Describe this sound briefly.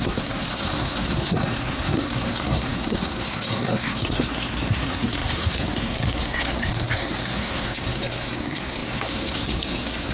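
Garden hose spraying water: a steady rushing hiss.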